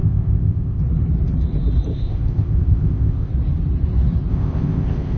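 Steady low rumble of a car's road and engine noise, heard from inside the moving car's cabin.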